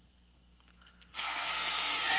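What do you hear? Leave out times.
Ryobi cordless drill boring pilot holes through a soft cedar board.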